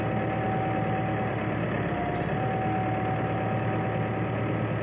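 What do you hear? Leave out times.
Case tractor's diesel engine idling steadily, heard from inside the cab, with a steady whine over the drone.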